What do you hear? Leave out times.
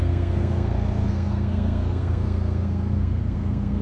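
Street traffic: a steady low hum of motor vehicle engines.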